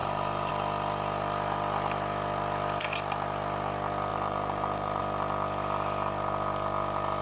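Nescafé Dolce Gusto Circolo capsule machine's pump running steadily while it brews the coffee capsule, coffee pouring into a glass of milk. There is a brief click about three seconds in.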